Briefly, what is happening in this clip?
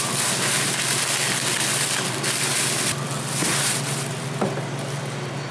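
A thin plastic bag crinkling and rustling in stretches as a ball of pizza dough is wrapped in it, over a steady low hum.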